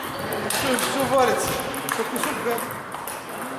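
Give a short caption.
Table tennis rallies: the ball clicking off bats and table in quick, irregular strikes, with a few louder hits, from several games going on at once.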